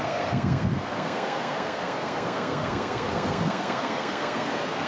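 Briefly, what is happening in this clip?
Little Firehole River rushing steadily, with occasional low buffets of wind on the microphone.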